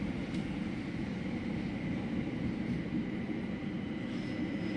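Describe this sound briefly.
Interior running noise of a London Overground Class 378 Electrostar electric multiple unit braking into a station: a steady wheel-and-track rumble with a whine from the traction motors that falls in pitch as the train slows.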